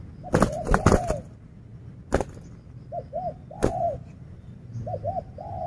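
Spotted doves cooing in short, soft notes that rise and fall, several in pairs. Sharp clicks come between them and are the loudest sounds.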